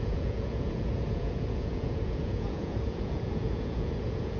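Washington Metrorail train running between stations, heard from inside the passenger car: a steady low rumble.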